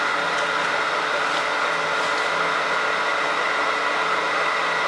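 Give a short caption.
Electric well pump's motor starting up and running steadily with a whine.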